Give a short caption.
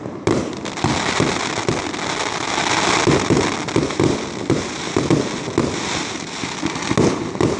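Aerial firework shells bursting in quick succession: many sharp bangs over a steady hiss.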